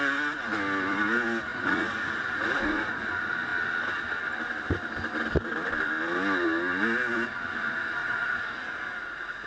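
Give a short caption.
1989 Honda CR250's single-cylinder two-stroke engine revving up and falling back again and again as the motocross bike is ridden hard, heard close from on board.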